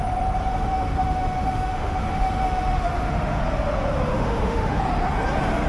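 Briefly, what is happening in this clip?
An emergency vehicle's siren wailing in slow cycles, each rising quickly, holding.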